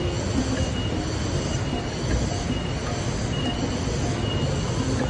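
Loud chorus of cicadas buzzing in pulsing waves, about two a second, over a steady rush of falling water.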